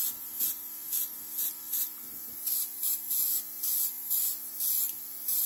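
Luminess airbrush-makeup compressor humming steadily while the airbrush gun sprays makeup onto the face in short hissing bursts, about two or three a second.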